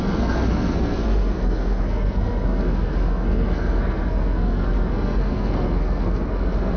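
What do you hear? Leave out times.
Steady low rumble of outdoor street background noise.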